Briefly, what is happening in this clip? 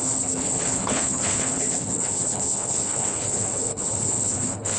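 Steady, high-pitched insect chorus of crickets or similar insects, an unbroken shrill drone, with a few faint clicks.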